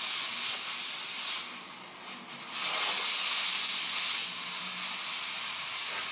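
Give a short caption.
Handheld steam cleaner jetting steam from its nozzle.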